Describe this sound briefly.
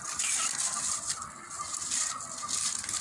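Dry maize stalks and papery leaves rustling and crackling as they are pulled and handled, with many short sharp crackles.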